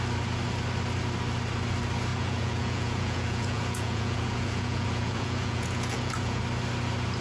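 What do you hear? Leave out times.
Steady low machine hum, with a few faint light clicks of a fork against a paper plate.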